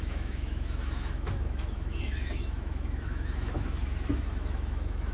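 A boat's engine running with a steady low rumble while the boat is manoeuvred in to dock, with faint shouts from the crew over it.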